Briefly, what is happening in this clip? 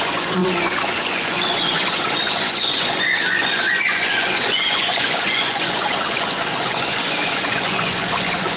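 Water trickling steadily.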